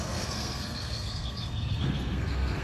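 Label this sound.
truck engine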